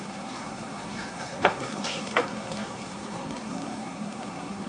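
Spoon clicking twice against a small ceramic bowl while eating, over a steady hissing background of restaurant noise with a faint hum.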